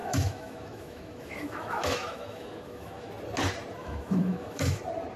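Large knife chopping giant trevally on a thick wooden chopping block: four sharp chops a second or more apart, the second the loudest, over background chatter.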